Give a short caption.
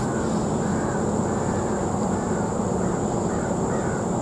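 Freight cars rolling slowly away on a curve with a low, steady rumble.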